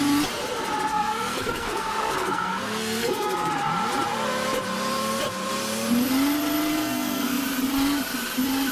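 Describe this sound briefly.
Toyota JZX drift car's straight-six engine revving hard, its pitch swinging up and down again and again, with tyres squealing as the car drifts through corners, heard from inside the cabin.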